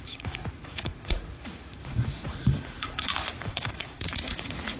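Small metallic clicks and taps as the double-ended bits and nut-driver sleeve of a Klein 6-in-1 ratcheting stubby screwdriver are pulled out of and pushed back into its nose. A brighter, tinkling cluster of clicks comes near the end.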